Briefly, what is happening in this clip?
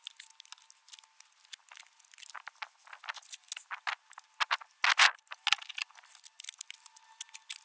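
Rustling, crinkling and clicking handling noise as a battery in a fabric bag is fitted and strapped to an e-bike frame.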